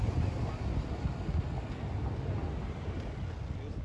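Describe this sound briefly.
City street ambience.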